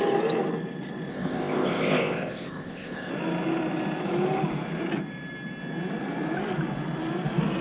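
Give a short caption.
Traxxas TRX-4 Defender RC crawler's electric motor and gearbox whining as it drives up a sand hill. The pitch rises and falls with the throttle in several surges.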